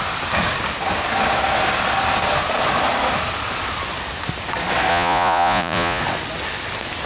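Muffled, indistinct voices over a steady outdoor rumble, with a few light clicks.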